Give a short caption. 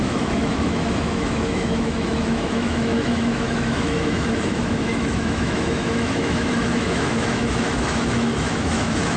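Loaded autorack freight cars passing close by at speed, their steel wheels rolling over the rails in a loud, steady rumble.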